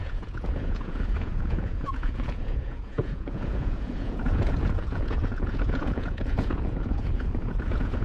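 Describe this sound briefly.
Mountain bike on a muddy, rough trail: a steady low rumble with frequent knocks and rattles.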